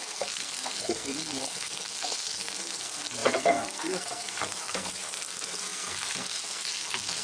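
Kimchi fried rice sizzling steadily in a nonstick frying pan as a wooden spatula stirs and scrapes it around, with a louder spatula stroke about three seconds in.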